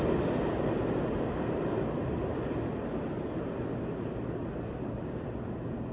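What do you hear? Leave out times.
New York City Subway A train pulling out of the station, its steel wheels rumbling on the rails and fading away as it leaves.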